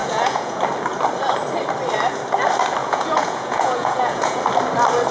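Several shod cavalry horses walking on a paved road, hooves clip-clopping in an uneven patter, mixed with people's voices.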